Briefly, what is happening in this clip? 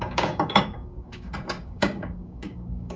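A series of light clicks and knocks from an adjustable arrow-shafting tool being set and handled.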